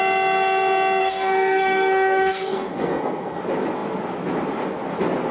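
Train horn sounding one long steady blast, with two brief hisses over it, that stops about two and a half seconds in. The train then runs on with a steady rumble.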